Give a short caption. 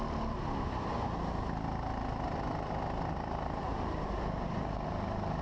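Rental kart's 6.5 PS engine running hard, heard from onboard the kart, its pitch falling and rising again several times as the kart slows and accelerates around the track.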